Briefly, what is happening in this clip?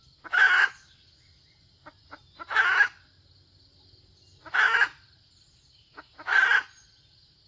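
Red junglefowl hen calling.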